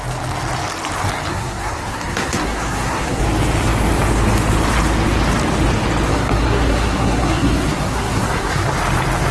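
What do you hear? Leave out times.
Wind rumbling on the microphone, with a wooden spoon stirring beef and leafy greens in a pot and knocking sharply against it a few times.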